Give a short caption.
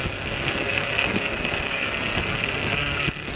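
Sport motorcycle riding at speed: the engine running steadily under a loud rush of wind noise.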